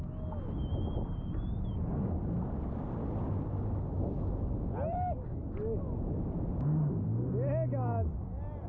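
Loud, steady rush of breaking surf and wind on the microphone, with people hooting and shouting briefly about four and a half seconds in and again about seven and a half seconds in.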